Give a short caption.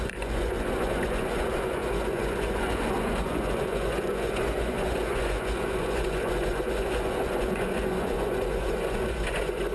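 Steady rush of wind and road noise from a bicycle riding along a highway bridge shoulder.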